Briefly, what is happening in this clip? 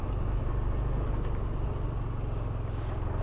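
Yamaha scooter riding at about 40 km/h: its engine running under a steady rumble of wind on the microphone.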